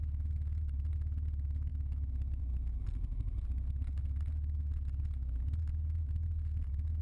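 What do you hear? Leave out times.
Dirt bike engine running while riding a trail.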